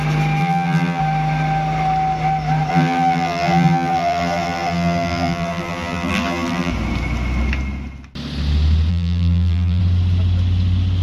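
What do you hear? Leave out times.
Heavy diesel truck engine pulling hard.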